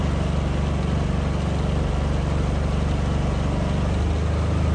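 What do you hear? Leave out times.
Mokai motorized kayak's small gasoline engine running steadily under way, its pitch stepping up and down a few times with the throttle.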